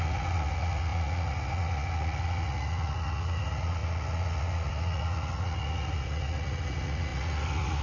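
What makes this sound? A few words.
car engine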